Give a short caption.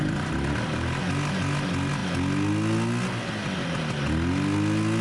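Sachs 440 twin-cylinder two-stroke snowmobile engine being blipped on the throttle over and over.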